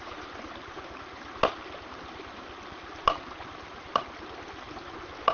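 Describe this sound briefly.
Knife chopping through raw chicken onto a wooden chopping board.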